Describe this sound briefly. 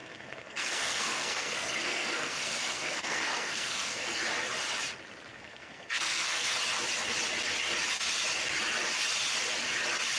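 Homemade belt sander grinding wooden pieces pressed against the moving belt: a loud rasping hiss in four long passes and one short one, dropping to a quieter level between passes.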